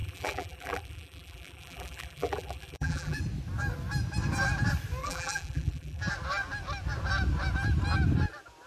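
A flock of geese honking in flight, many overlapping calls starting about a third of the way in and stopping shortly before the end, over a low rumble.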